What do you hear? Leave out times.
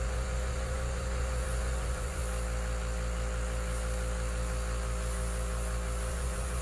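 Skyline single-piston mini airbrush compressor running steadily with a low hum while an airbrush sprays, its hiss coming and going in short bursts.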